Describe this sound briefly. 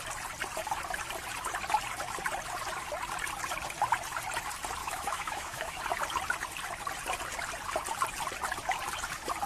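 Aquarium water trickling and bubbling steadily, with many small pops and splashes.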